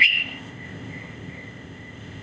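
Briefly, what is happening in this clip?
Male greater green leafbird (cucak ijo) singing in six bursts of quick, chattering whistled notes, many sliding downward, with short pauses between bursts. A low rumble of traffic runs underneath.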